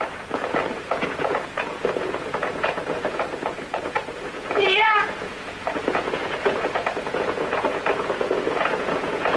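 A cat meows once, about four and a half seconds in, a short call with a bending pitch. Clicks and crackle of an old film soundtrack run underneath.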